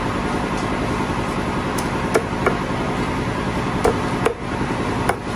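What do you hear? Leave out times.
Meat cleaver chopping chicken on a wooden chopping block: irregular sharp knocks, some in quick pairs, over a steady machine-like drone.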